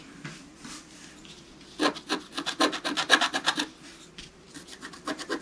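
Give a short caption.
Wooden stylus scratching the black coating off a scratch-art sheet in rapid back-and-forth strokes, in runs broken by short pauses.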